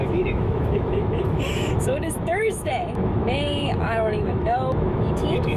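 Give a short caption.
Steady road and engine noise inside a moving car's cabin, a low rumble that runs on without change.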